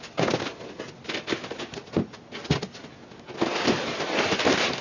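Cardboard box and plastic bubble-wrap packing rustling and knocking as an aluminium radiator is lifted out of its box, with a few sharp knocks, the loudest about half a second in, and steadier rustling in the last second or two.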